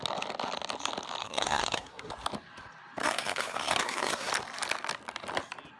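Clear plastic toy packaging crinkling and crackling as it is handled and pulled open, with a short lull about two and a half seconds in.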